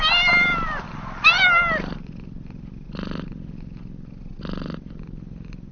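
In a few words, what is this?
cat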